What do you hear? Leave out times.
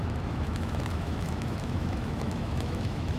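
Steady outdoor street ambience.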